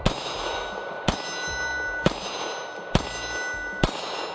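Beretta M9 9mm pistol firing five shots at a steady pace, about one a second. Each hit sets the steel targets ringing with a sustained clang that carries on until the next shot.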